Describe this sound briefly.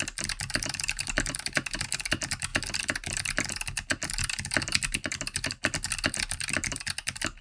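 Steady, fast typing on a custom mechanical keyboard fitted with unlubed Kailh Box White clicky switches on a brass plate: a dense stream of crisp key clicks.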